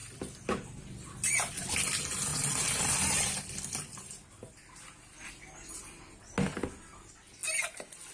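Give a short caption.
Water running in a stainless steel kitchen sink in several spells as sliced ingredients are rinsed in plastic bowls, with a few sharp knocks.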